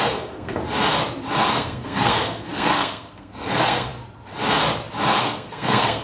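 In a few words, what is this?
saw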